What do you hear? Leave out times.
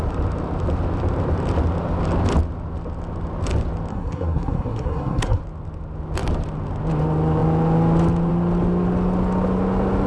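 Nissan L28 straight-six engine heard from inside the car while driving, muffled.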